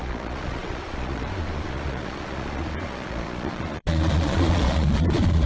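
Wind buffeting the microphone over the low steady hum of a passing canal narrowboat's diesel engine. About three and a half seconds in, the sound breaks off briefly, then comes back much louder as gusty rumbling with the engine running close by.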